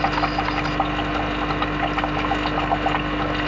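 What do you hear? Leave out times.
Aquarium water trickling and bubbling steadily, with many small pops over a steady low hum.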